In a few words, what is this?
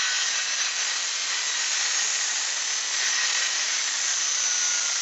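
circular saw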